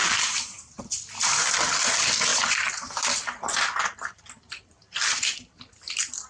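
Dry leaves crunching and rustling in a series of short, irregular bursts as monkeys scuffle and scramble over the leaf litter, loudest a second or two in.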